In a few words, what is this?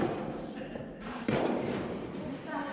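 tennis ball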